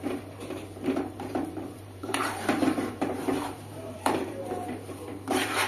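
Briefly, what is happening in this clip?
Metal spoon stirring and scraping a thick, chunky mixture around an aluminium pot, in irregular strokes.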